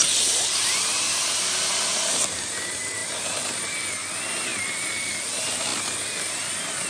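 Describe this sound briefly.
Sebo K1 Komfort cylinder vacuum cleaner running, which sounds fine to the owner: a steady motor noise with a whine whose pitch rises and falls as the power dial on top is turned, broken by a few sharp clicks.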